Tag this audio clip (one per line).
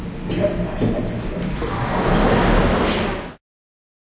arrive
building
close
lift
machine
move
open